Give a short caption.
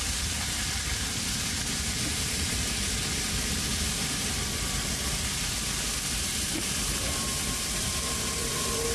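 Salmon frying: a steady sizzle and hiss.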